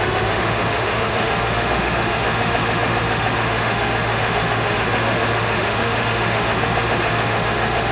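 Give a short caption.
1997 Ford F-350's 7.3 L Power Stroke V8 turbo diesel idling steadily, running on freshly installed Stage 1 (160/0) injectors.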